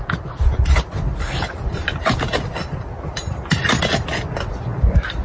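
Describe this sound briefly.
Wood campfire crackling and popping: irregular sharp snaps in loose clusters.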